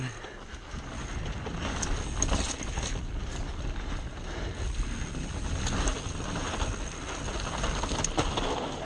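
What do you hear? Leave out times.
Mountain bike ridden fast down a dirt downhill trail, heard from a camera on the rider or bike: wind rushing over the microphone, tyres on loose dirt, and the chain and frame clattering over bumps.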